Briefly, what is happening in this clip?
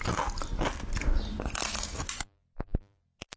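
Close-up crunching and chewing of a clear, brittle sheet coated in green powder, heard through a clip-on microphone: many sharp bites and crunches one after another.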